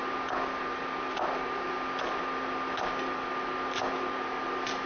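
Chef's knife chopping a rolled stack of fresh basil leaves on a plastic cutting mat: five sharp knocks of the blade about a second apart, over a steady hum.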